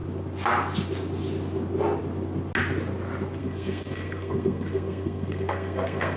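Drink cartons, a bottle and a ceramic mug being set down on a table and a plastic ice cube tray handled: a few scattered light knocks and clinks over a steady low hum.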